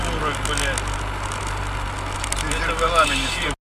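Steady low drone of a car driving, heard from inside the cabin, with people's voices over it. The sound cuts out abruptly just before the end.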